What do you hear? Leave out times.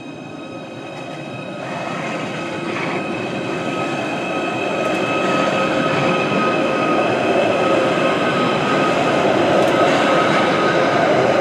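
Merseyrail Class 777 electric multiple unit pulling out and running past close by. A steady electric whine in several tones sits over wheel-and-rail noise, and the whole sound grows steadily louder as the train draws level.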